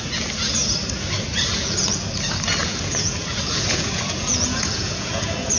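Outdoor ambience: a short, high, dipping call repeats about once a second over a low background rumble, with a few faint clicks.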